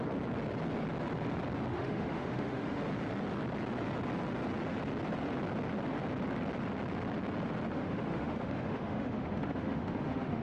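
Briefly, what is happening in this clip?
Kerala temple vedikettu fireworks barrage: firecrackers and aerial shells going off so fast that the blasts run together into one loud, unbroken crackling din.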